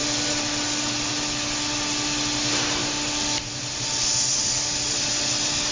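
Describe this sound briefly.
Thermwood 5-axis CNC router spindle running with a steady whine while a 1/8-inch high-speed cutter routes holes in polyethylene, under a constant hiss of compressed air blown on the tool to keep melted plastic from building up on the cutter.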